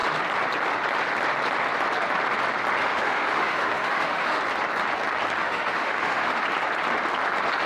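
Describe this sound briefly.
Concert audience applauding steadily after an orchestral piece.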